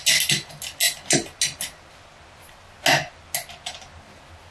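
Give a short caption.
Small metal clicks and ticks of screws being handled and started with a screwdriver into a carburetor's top plate.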